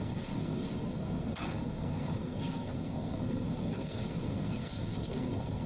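A steady low kitchen rumble with a few light clicks of stainless-steel tongs against food and dishes, the sharpest about one and a half seconds in.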